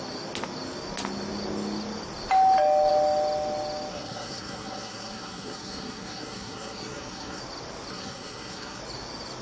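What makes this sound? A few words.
doorbell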